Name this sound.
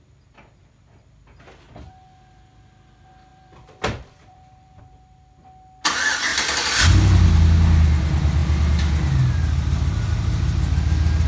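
truck engine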